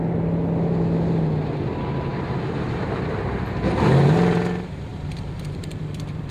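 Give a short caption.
Early Ford Bronco off-road race truck running on the dirt course as it approaches, its engine note steady. It gets loudest.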